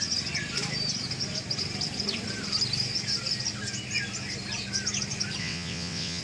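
Many caged songbirds chirping and twittering at once: a dense chorus of short, high chirps and whistles overlapping throughout. A low steady hum runs underneath.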